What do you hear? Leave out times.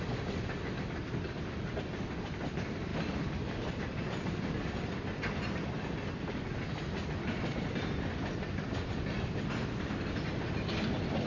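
Freight train of boxcars rolling past, a steady rumble with the wheels clicking over rail joints.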